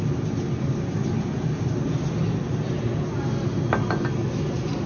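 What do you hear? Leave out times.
Food court ambience: steady crowd chatter.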